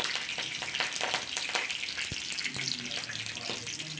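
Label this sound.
frying oil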